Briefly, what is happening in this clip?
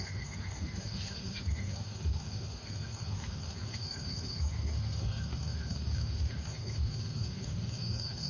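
A chorus of insects buzzing and trilling steadily in several high, shrill layers, one of them pulsing rapidly, while shorter trills come and go. Underneath is a low rumble with soft thumps.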